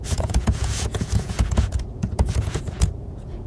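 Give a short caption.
Typing on a computer keyboard: irregular keystrokes in short runs.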